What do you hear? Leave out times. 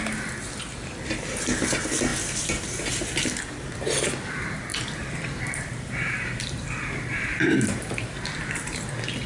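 Close-miked eating sounds of a man eating rice and chicken curry by hand: chewing with short wet mouth clicks and smacks in irregular bursts.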